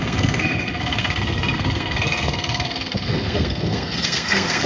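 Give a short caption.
Tracked demolition excavator running its engine as it works a rubble pile.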